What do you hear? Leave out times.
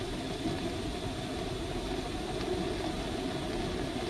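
Bunsen burner burning with a roaring flame: a steady rushing noise with no change.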